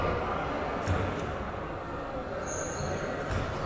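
A basketball bouncing a couple of times on the gym floor as the shooter dribbles at the free-throw line, under a background of voices in the gym.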